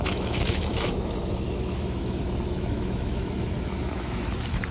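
Steady low rumble of outdoor background noise, with a brief scratchy noise about half a second in.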